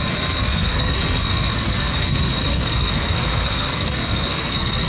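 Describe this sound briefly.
Steady background noise with a constant high-pitched whine, and a faint click or two.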